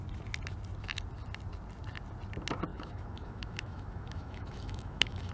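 Split plastic cable loom (hard cable wrap) clicking and crackling as wires are pushed into its slit by hand: faint, scattered small clicks.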